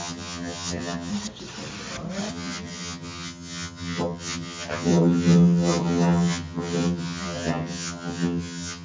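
Irregular rubbing and scratching strokes, repeated many times, with low sustained tones that change pitch underneath.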